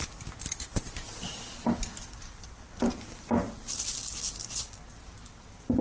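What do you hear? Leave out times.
Handling noises: scattered clicks and knocks of roasted coffee beans and a plastic spoon against a stone mortar as it is moved about the counter, with a few short rustles of the paper coffee bag.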